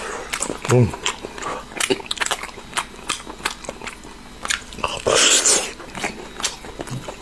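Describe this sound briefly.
Close-miked chewing of soft braised meat on the bone.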